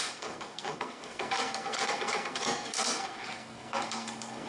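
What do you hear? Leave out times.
Socket wrench turning a nut and bolt through the bobbins of a Suzuki GSX1400's floating front brake disc, making rasping clicks in repeated bursts with short pauses. The bobbins are clogged with brake dust, which makes them creak as they turn instead of rotating silently.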